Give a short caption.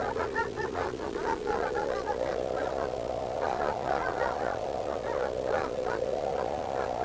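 A chorus of many frogs croaking, a dense, continuous overlap of short calls.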